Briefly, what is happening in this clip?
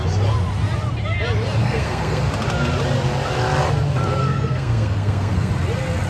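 A field of demolition-derby cars running together with their engines revving, under a crowd of spectators shouting and cheering.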